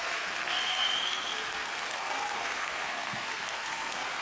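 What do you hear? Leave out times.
Concert audience applauding, with cheers rising over the clapping.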